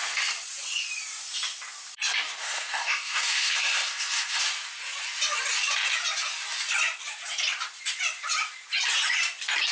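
Work sounds of laying a stair tread. Wet mortar is scraped and spread on the step, and spray foam adhesive hisses and squeaks as it is squirted from its can in lines. Near the end come a few sharp knocks as the wooden tread is tapped down into the foam.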